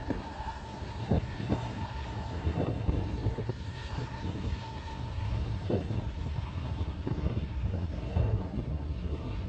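Jet airliner engines running at low thrust, an Airbus A330-900neo's Rolls-Royce Trent 7000s, a steady rumble with a thin whine that fades about halfway through. Wind buffets the microphone.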